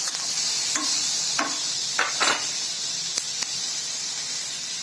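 Onions, green capsicum and garlic sizzling steadily in hot oil in a non-stick kadai, while a spatula stirs them, scraping and knocking against the pan several times in the first few seconds.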